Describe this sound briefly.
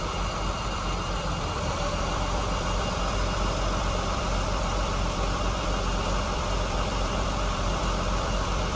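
KamAZ truck's diesel engine running steadily.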